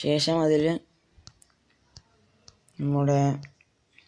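A man's voice speaking two short phrases, with a few faint, sparse light clicks in the gap between them.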